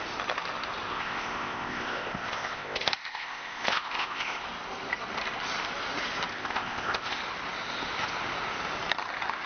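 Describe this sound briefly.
Ice hockey skates scraping and carving on the ice, with sharp clacks of sticks and pucks scattered throughout, in a large empty arena.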